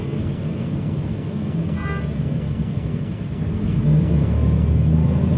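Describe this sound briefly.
Interior ride noise of a LiAZ-5293 low-floor city bus under way.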